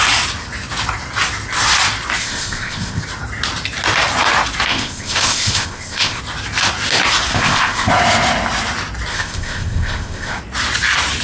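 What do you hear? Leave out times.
A sheet of paper being folded and creased by hand: a series of short rustles and rubs as the sheet is turned and fingers press and slide along the folds.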